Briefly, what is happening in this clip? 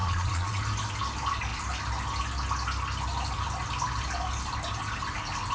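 Aquarium water circulating: a steady trickle of water with a low hum underneath.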